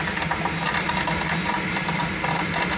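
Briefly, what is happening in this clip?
Buderus gas boiler running: a steady low hum with fast, irregular clicking and crackling over it.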